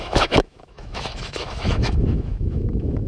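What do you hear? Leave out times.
Handling noise from a body-worn camera.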